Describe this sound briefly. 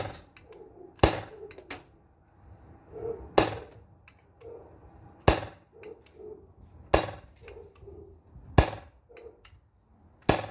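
Umarex Glock 17 CO2 gas-blowback airsoft pistol: a few clicks as it is handled.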